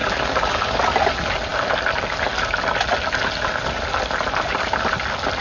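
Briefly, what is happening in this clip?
Battered squid frying in hot oil in a small camping fryer pot on a gas burner.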